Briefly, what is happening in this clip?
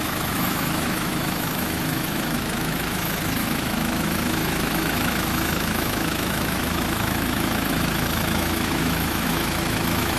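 Helicopter running on the ground with its main rotor turning, a steady high whine over the engine and rotor noise.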